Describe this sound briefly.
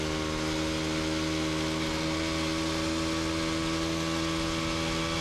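Super Pocket Bike X7's small two-stroke engine running while ridden, at a mostly steady pitch.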